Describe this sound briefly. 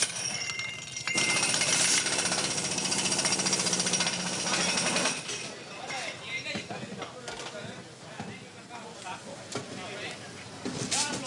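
Pneumatic wheel guns rattling in two long bursts as Formula 1 crews take off and refit wheels for a change to rain tyres, with voices around them.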